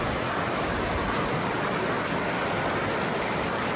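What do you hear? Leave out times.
River water rushing steadily: an even wash of water noise with no let-up.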